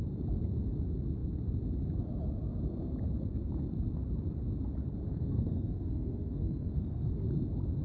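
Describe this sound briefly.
Deep underwater ambience.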